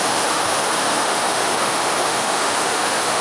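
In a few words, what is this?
waterfall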